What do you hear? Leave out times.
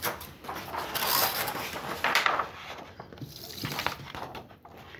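Craft materials handled on a tabletop: a plastic tub moved about and a large sheet of paper rustled and spread out, in irregular scraping and rustling bursts with a few sharp clicks.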